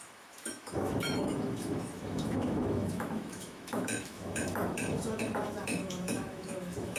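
Thunder rumbling, setting in suddenly about half a second in and rolling on, with forks clicking and scraping on plates.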